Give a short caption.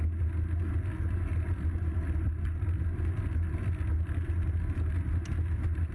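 Wind buffeting and road vibration on a seat-post-mounted GoPro Hero 2 on a moving bicycle.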